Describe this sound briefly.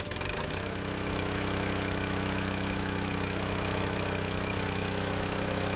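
Westinghouse pressure washer's 212cc OHV four-stroke engine pull-started by its recoil cord: a sharp rattle of the pull.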